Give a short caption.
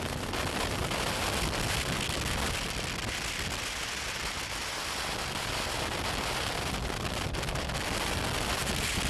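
Wind rushing over the microphone of a BMW F800GS motorcycle on the move, with the bike running beneath it.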